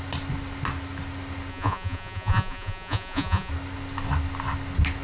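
Computer mouse clicking at irregular intervals, about eight short sharp clicks, over a faint steady hum: the clicks of selecting edges to toggle in CAD software.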